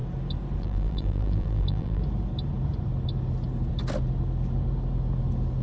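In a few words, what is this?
turn signal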